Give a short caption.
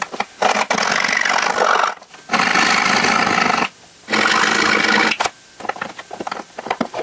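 Small hand file rasping in quarter-inch holes in a fiberglass door skin, easing them until a lock's beauty ring fits.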